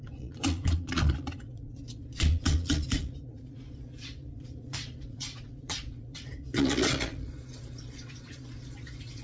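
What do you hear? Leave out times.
Wire beaters of a hand mixer knocked against the rim of a stainless steel bowl in three quick clusters of sharp taps, shaking off batter; the mixer is switched off.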